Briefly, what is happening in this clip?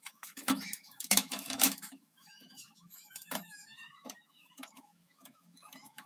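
Irregular clicks, taps and clatter of a screwdriver and the sheet-metal chassis and plastic bezel of an LCD monitor being handled and fitted together during reassembly.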